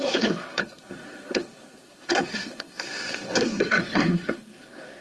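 Irregular clicks, knocks and rustles of handling: the camera being moved and things bumped or gripped, in a few scattered clusters with quiet gaps between.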